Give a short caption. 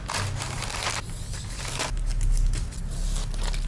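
Plastic packaging crinkling and rustling in irregular bursts as items are handled and packed into a parcel.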